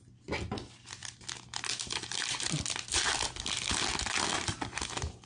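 Foil wrapper of a 2020 Panini Mosaic football card pack being torn open and crinkled by hand. It is loudest in the middle and dies away near the end.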